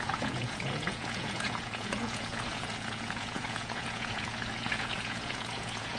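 Battered chicken pieces frying in a skillet of hot vegetable oil: a steady sizzle with many small crackles.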